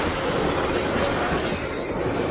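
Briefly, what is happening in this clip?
Loaded wagons of a Babaranjang coal train rolling slowly past, a steady rumble and rattle of wheels on rail with brief high-pitched wheel squeals now and then.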